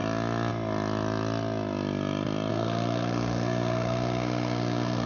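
Small motorcycle engine running hard at steady high revs, its pitch dipping briefly about half a second in and again past halfway, as it drives the rear wheel through a waterlogged, muddy rice field.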